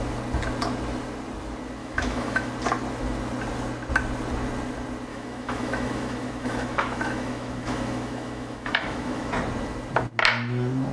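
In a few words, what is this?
Allen key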